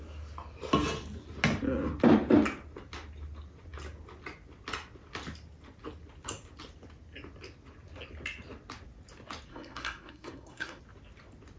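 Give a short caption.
Two people eating.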